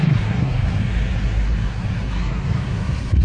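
Steady low rumble of outdoor background noise, with a single thump near the end.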